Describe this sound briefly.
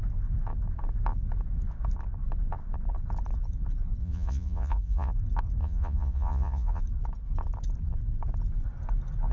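Car driving, heard from inside the cabin: steady low engine and road rumble with frequent small clicks and rattles.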